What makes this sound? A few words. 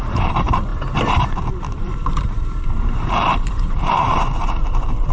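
fishing reel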